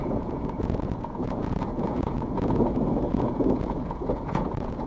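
A Toyota Fortuner driving onto and across a timber plank bridge, heard from inside the cabin: a steady rumble of tyres on the wooden deck, with scattered knocks from the boards.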